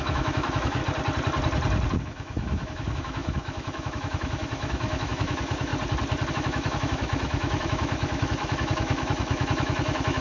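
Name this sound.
engine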